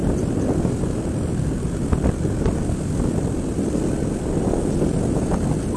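Motorcycle engine running steadily while riding along, a low drone.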